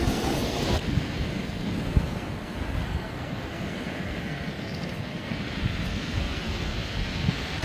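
Sea surf washing onto the beach, with wind rumbling on the microphone. The brighter hiss drops away abruptly about half a second in and comes back near the end.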